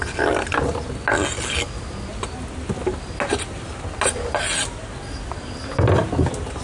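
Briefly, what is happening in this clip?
Kitchen knife cutting cooked offal on a wooden cutting board: irregular knocks of the blade against the board.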